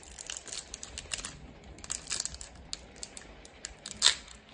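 Foil booster-pack wrapper crinkling and crackling in the fingers as it is worked open, with a louder crackle about four seconds in.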